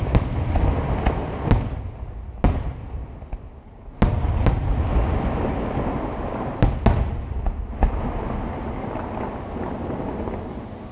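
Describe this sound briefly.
Aerial firework shells bursting overhead: about ten sharp bangs, several in quick pairs, over a continuous low rumble and crackle.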